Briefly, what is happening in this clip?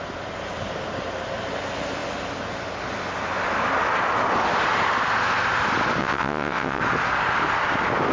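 Semi truck's diesel engine running as the truck moves through the lot, with steady traffic noise underneath.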